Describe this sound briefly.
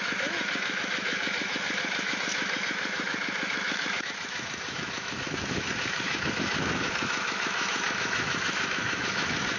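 Engine of a water pump draining a pond, running steadily with an even, rapid beat.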